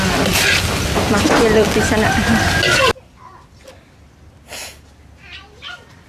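Outdoor cooking ambience with a voice and the clink of utensils on metal, cut off abruptly about three seconds in, leaving near silence with a few faint small sounds.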